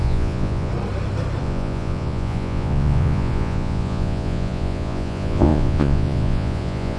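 A car engine running at low speed, a low steady hum in street traffic, with a short knock about five and a half seconds in.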